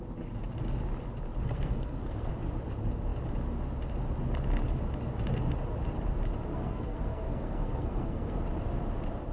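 Steady low rumble of a car's engine and tyres on the road, heard from inside the moving car's cabin.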